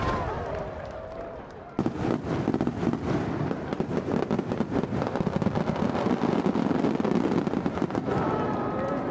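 Starmine fireworks display: a dense, rapid volley of shell bursts, many per second, that starts suddenly about one and a half seconds in and runs on until near the end.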